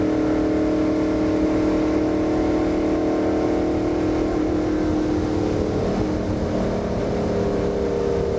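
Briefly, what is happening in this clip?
Stock car's V8 engine running hard under load, heard from inside the cockpit.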